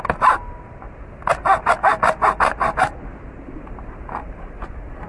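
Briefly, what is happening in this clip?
Hand hacksaw cutting through bamboo.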